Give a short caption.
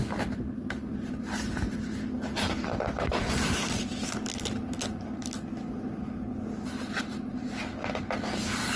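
Pages of a hardcover picture book being turned by hand: paper rustling and swishing with small taps and clicks of handling. This happens a few times.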